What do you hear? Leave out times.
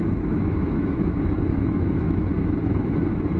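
Steady jet-engine rumble and hum heard inside the cabin of a Boeing 737 airliner as it taxis on the runway before take-off.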